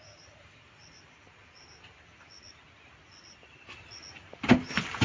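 Mostly quiet, with a faint, high double chirp repeating a little more than once a second. In the last second or so, louder rustling and a few knocks.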